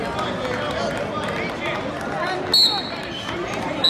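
Spectators in a gym shouting and calling out to the wrestlers, with one short, shrill whistle blast about two and a half seconds in, the loudest sound here.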